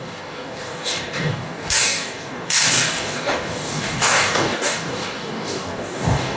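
Two fencers sparring with steel practice swords: scuffing footsteps on a hard floor and a few sharp clacks of blade on blade, the loudest about one and a half and two and a half seconds in, some with a brief ring.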